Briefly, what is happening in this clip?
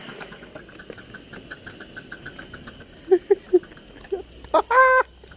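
Small live-steam locomotive on a 5-inch-gauge garden railway running, steam hissing over a steady run of soft beats.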